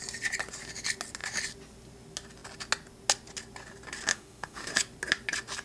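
Scraping and clicking as Crisco shortening is worked out of a small measuring cup into a stainless mixing bowl. The quick scrapes and taps come in two spells, with a few single clicks between.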